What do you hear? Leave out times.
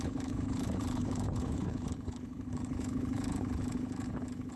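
An Evinrude outboard motor idles steadily while it is run on its trailer with a hose feeding it water.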